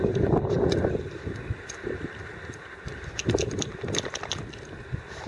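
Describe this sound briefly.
Irregular crunching of paws and feet in snow as Great Dane puppies romp, mixed with rustle and bumps from a handheld camera.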